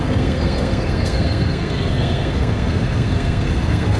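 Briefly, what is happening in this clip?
Street traffic running steadily.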